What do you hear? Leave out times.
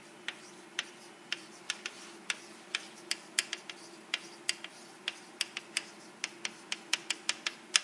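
Chalk writing on a blackboard.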